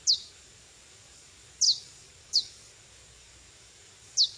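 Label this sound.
chirp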